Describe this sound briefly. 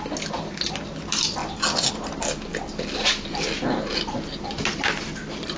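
Close-up eating sounds: crisp crunches and chewing of raw celery sticks spread with peanut butter, with scattered sharp clicks of a utensil being handled.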